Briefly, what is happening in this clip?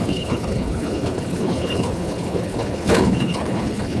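An engine runs steadily.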